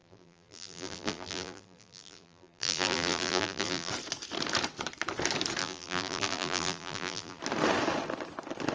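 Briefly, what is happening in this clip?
Dry cat food (kibble) rattled in its container to call the cat to its food. A few quiet rustles and clicks come first.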